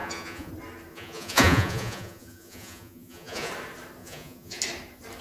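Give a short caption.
Handling knocks and thumps as an acoustic guitar is set down and people move about a wooden pulpit.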